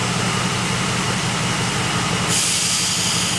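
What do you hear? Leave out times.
Roush-supercharged 5.4-litre V8 of a 2006 Ford F-150 running on a chassis dyno at low, fairly steady revs.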